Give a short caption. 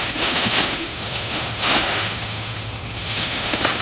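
A thin sheet of ice on a trampoline mat crunching and cracking under a crawling child, with small shards clinking. The crunching comes in several bursts.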